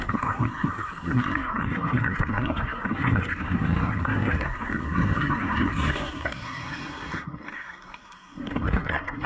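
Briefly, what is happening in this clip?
Scuba diver breathing through a regulator underwater.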